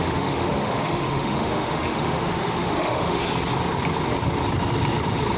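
Large coach's diesel engine running steadily at low speed as the bus creeps forward, with a short sharp tick about once a second.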